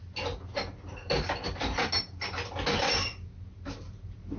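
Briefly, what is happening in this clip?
Someone rummaging off-camera for tools: a string of irregular knocks, clicks and rustles.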